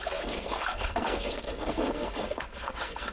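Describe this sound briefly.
Water splashing and trickling over a freshly cut banana leaf as a hand rubs it clean, with the crackle and rustle of the stiff leaf being handled.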